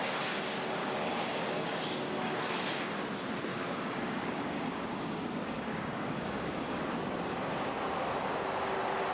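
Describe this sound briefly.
Jet airliner engines, loud and steady throughout.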